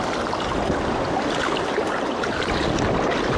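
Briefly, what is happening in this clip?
Steady rush of river water, with a few short, sharp splashing sounds.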